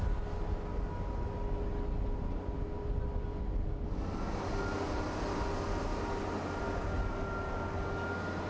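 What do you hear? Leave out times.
Tractor and potato harvester running steadily with a continuous mechanical hum and a few steady whining tones.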